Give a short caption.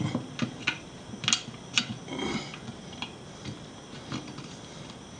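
Small clicks and knocks of a TPMS tire sensor and its metal and plastic parts being handled and fitted into the valve hole of an aluminium alloy wheel.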